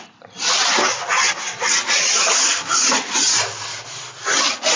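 Felt board duster wiping chalk off a blackboard in quick back-and-forth scrubbing strokes, about three a second, after a brief pause near the start.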